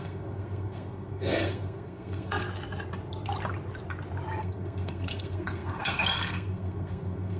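Metal ladle stirring spiced water in a glass bowl, clinking against the glass several times with the liquid swishing.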